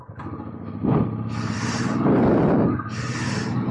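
Royal Enfield Classic 350's air-cooled single-cylinder engine pulling away from a stop, getting louder about a second in as it accelerates. Two gusts of wind noise hit the microphone in the second half.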